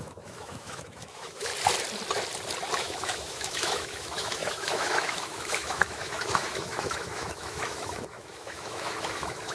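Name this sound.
sailboat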